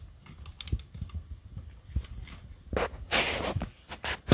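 Light clicks and knocks of a large plastic Big Zam figure being handled, followed by a few louder rustling scrapes about three seconds in and again near the end.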